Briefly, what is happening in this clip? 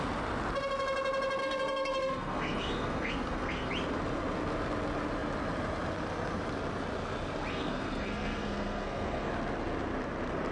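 Convoy of heavy lorries and cars passing slowly on a wet road: a steady wash of diesel engines and tyre hiss.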